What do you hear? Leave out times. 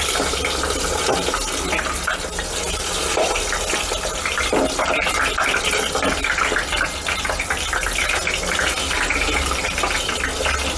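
Tomatoes and onion frying in hot oil in a covered enamel saucepan: a steady sizzle with frequent irregular crackles and pops.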